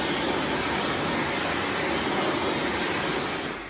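Handheld hair dryer blowing steadily, an even rushing whoosh that fades out near the end.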